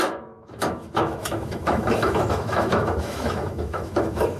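A Carver 1800 gas space heater's igniter clicking again and again, irregularly spaced, as it is being lit.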